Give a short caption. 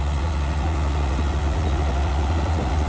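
Komatsu D53A crawler bulldozer's diesel engine running steadily with a deep drone as it pushes soil.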